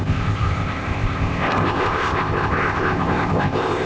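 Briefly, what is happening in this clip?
Steady rumble and hiss of vehicles driving on a road.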